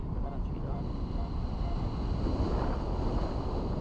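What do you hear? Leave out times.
Wind buffeting the microphone of a camera carried by a paraglider in flight. It is a loud, steady rush that swells and eases in gusts.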